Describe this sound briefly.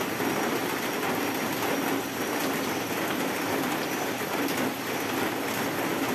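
Heavy rain falling steadily, a dense even hiss packed with fine pattering ticks.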